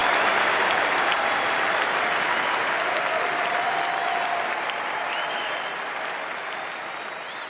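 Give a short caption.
Audience applauding and cheering, with a few short whistles.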